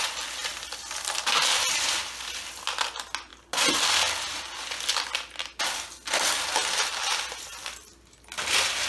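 Buttered Chex cereal, Cheerios and pretzel sticks being stirred with a spoon in a disposable aluminium foil roasting pan: a crunching rustle of the dry pieces with the foil pan crinkling, in several spells with short pauses between them.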